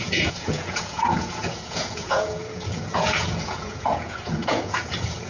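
Tap water running while steel utensils are washed at a kitchen sink, with clinks and knocks of metal about once a second, a few ringing briefly.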